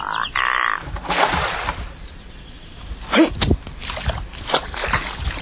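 Frogs croaking, with one drawn-out rising call just after the start and another near the end. A brief, louder sharp sound comes about three seconds in.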